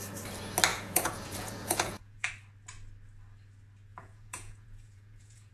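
A metal fork tapping and clicking against a ceramic plate while mashing crumbled vegan feta filling: a scatter of light, sharp ticks, some spaced a second or so apart.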